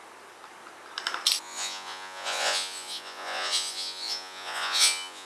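Metal kitchen utensils clinking and scraping against cookware in a run of clatter starting about half a second in; the last clink, near the end, rings briefly.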